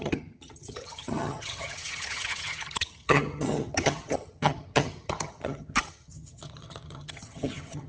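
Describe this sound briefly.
A run of kitchen prep sounds: a knife cutting ginger on a wooden cutting board in quick strokes, the click of a plastic flour canister's push-button lid, and flour pouring with a soft rushing hiss.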